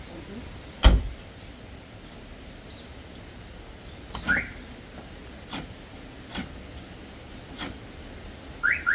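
A series of sharp knocks at irregular intervals, the loudest about a second in; a few are joined by short rising squeaks, two of them close together near the end.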